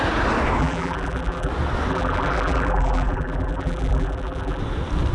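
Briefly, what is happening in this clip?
Motor traffic passing the bike on a main road.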